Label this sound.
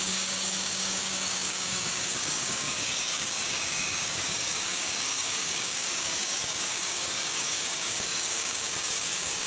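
circular saw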